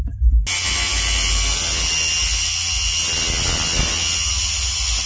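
Angle grinder switched on about half a second in and running steadily at speed with a high whine and hiss.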